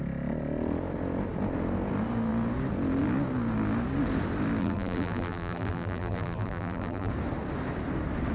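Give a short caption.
Kawasaki KX450 dirt bike's single-cylinder four-stroke engine running hard under throttle while being ridden, its pitch rising and falling as the throttle is worked.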